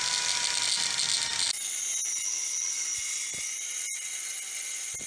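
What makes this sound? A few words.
angle grinder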